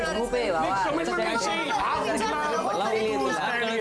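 Speech only: several people talking over one another in a heated argument.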